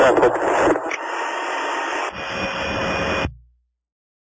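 Police two-way radio transmission with no clear words: a hiss of static, loudest in the first second, that cuts off abruptly about three and a half seconds in.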